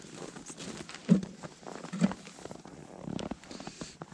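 Close handling noise of gloved hands and winter clothing rustling, with scattered light clicks from an ice fishing rod and spinning reel and two dull thumps about one and a half and two and a half seconds in.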